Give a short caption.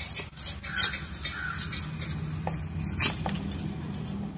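Knife blade scraping and prying the thick peel away from a raw cassava root, with scattered sharp clicks and scrapes over a low steady hum.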